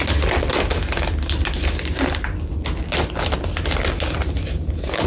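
Wrapping on a small gift package crinkling and rustling in irregular crackles as it is opened by hand.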